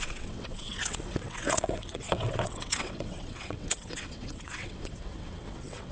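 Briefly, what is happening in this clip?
Biting into and chewing crispy fried potato sticks: sharp crunches that come in clusters, with quieter pauses between mouthfuls.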